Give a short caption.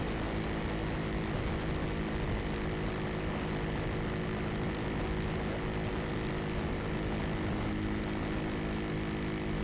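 Motorcycle engine running under way.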